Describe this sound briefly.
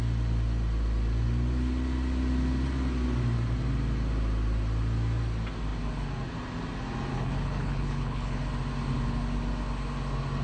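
Jeep Wrangler engine running steadily at low speed, crawling along a trail, its low hum wavering a little in pitch.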